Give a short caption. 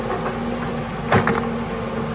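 Crawler excavator's diesel engine running steadily under load as the bucket works the soil.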